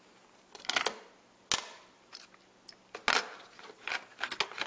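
Sharp plastic clicks and knocks of a cassette tape being lifted out of and pushed into the cassette compartment of a Bang & Olufsen Beocord 5500 deck: a dozen or so separate clacks, with the loudest a little past the middle and a quick run of them near the end.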